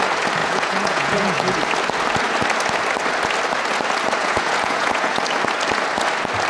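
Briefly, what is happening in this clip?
An audience applauding steadily, many hands clapping without a break throughout.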